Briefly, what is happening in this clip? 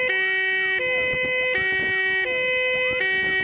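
Belma two-tone Milicja siren sounding hi-lo.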